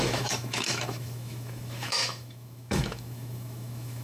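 A few clicks and knocks of small hard objects being handled on a desk, the sharpest about two seconds in and a duller knock about a second later, over a steady low hum.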